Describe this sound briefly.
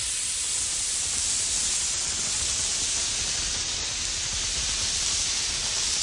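Steady, even hiss like static, high-pitched and with no rhythm or tones, cutting in abruptly a moment in.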